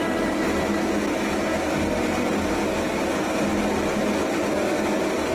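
Large propane torch burning steadily with a loud rushing of flame, its flame playing on a steel knife blade that is being heated for hardening.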